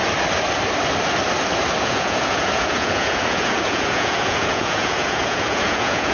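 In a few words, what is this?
stream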